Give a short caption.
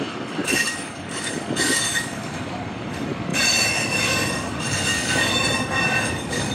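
Double-stack container cars rolling past on steel wheels, clattering and rumbling.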